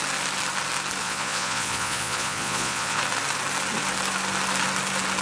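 Dried barberries sizzling in hot ghee in a pan: a steady frying hiss with a scatter of faint crackles.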